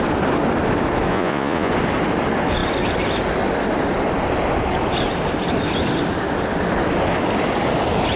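Sea surf breaking and washing, with wind on the microphone: a loud, steady rush.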